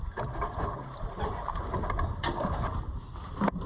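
Wind buffeting the microphone over the rumble of sea and boat, with a few sharp knocks at intervals.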